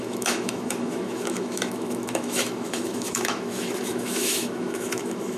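Paper sticker sheets being handled and a sticker peeled and placed: light rustling with scattered sharp clicks, the loudest about half a second in, and a short swish a little past halfway. A steady low hum runs underneath.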